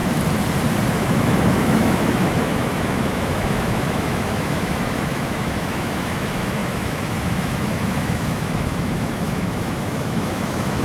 Donghe Township, Taitung County - Sound of the waves
Sound of the waves, Very hot weather
Zoom H2n MS+ XY
Taitung County, Taiwan, 6 September 2014